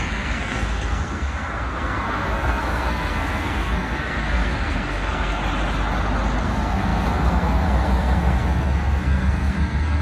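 CAF Urbos 100 light-rail tram approaching along the track, its running noise growing slowly louder, over steady road traffic.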